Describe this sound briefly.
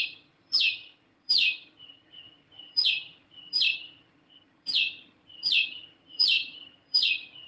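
Brown-throated sunbird (kolibri kelapa) calling its 'wiceh' call.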